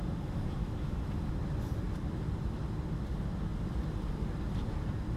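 Steady low cabin rumble of a Boeing 757-200 on final approach with its flaps extended: engine and airflow noise heard from inside the cabin over the wing.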